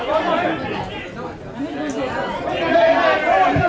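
Several voices talking and calling out over one another, the pitch-side chatter of players and onlookers at an amateur football match. It grows louder in about the last second.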